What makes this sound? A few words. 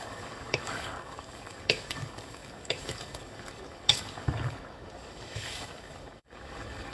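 stirring wok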